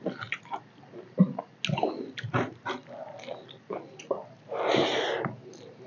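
Close-up eating sounds of a person chewing a mouthful of rice and fish curry eaten by hand: a run of short, wet smacks and clicks, with one longer rush of noise about four and a half seconds in.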